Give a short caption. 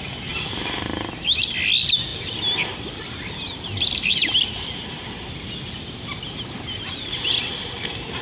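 Steady high-pitched drone of insects such as crickets.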